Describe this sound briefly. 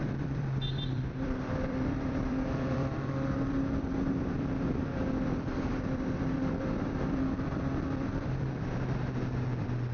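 Yamaha XSR900's three-cylinder engine running through an aftermarket Orion exhaust, holding steady revs while riding.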